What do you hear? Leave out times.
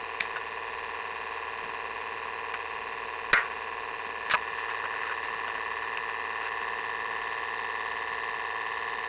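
Steady whir of a small electric motor holding a few even tones, with about six sharp clicks scattered through it.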